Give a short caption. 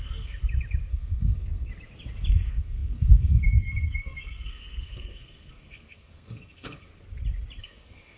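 Wind buffeting the microphone in uneven gusts, with bush birds chirping and trilling in the background, including a few short whistled notes.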